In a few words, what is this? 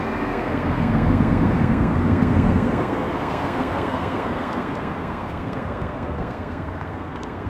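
traffic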